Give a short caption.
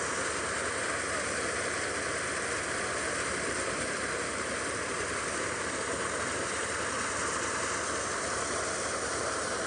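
Tractor-driven thresher running steadily as chickpea plants are fed into it: the tractor engine and the thresher's spinning drum make a continuous, even mechanical din with no pauses.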